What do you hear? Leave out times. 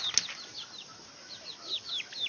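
Chickens moving about.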